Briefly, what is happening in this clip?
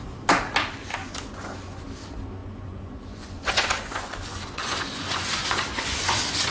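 Papers handled and shuffled on a desk.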